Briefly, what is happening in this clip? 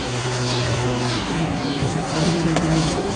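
Repeated short, high, falling bird-like chirps over a low sustained cooing tone.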